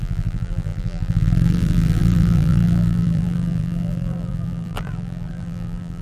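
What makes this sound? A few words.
motor vehicle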